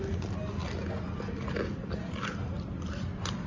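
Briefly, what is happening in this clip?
Crisp crunching and crackling of a toasted tuna melt sandwich.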